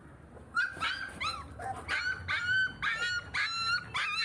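A dog whining in a quick series of short, high-pitched whines and yips, about ten of them, starting about a second in.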